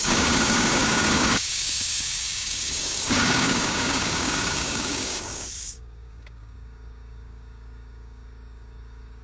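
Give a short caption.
Smithy 3-in-1 milling machine cutting a dovetail slot in metal: a loud hissing rush that swells and eases several times as the cut goes on.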